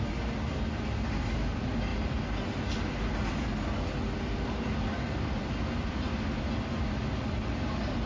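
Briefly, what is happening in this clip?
City bus underway, heard from inside: steady engine and road rumble with knocks and rattles over bumps.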